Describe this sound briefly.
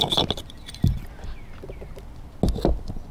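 Plastic clicks and knocks of a trolling motor's power plug being handled and pushed into its deck receptacle.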